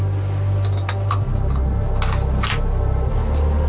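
Several sharp metallic clicks from handling an all-metal Classic Army 1911 A1 gas airsoft pistol, the strongest a little past halfway, over a low steady hum.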